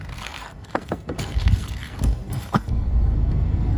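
Clicks and knocks of a Volkswagen Vento's door and fittings as someone gets in and the door shuts, the last knock the loudest. From about three seconds in, the car gives a steady low rumble and hiss as it runs with the climate-control fan on.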